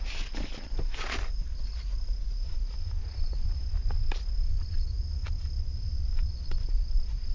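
Wind buffeting the microphone, a low rumble that rises and falls in gusts, with a steady high trill of insects, crickets by the sound of it, behind it. Rustling and a few sharp clicks in the first second and a half, then scattered single clicks.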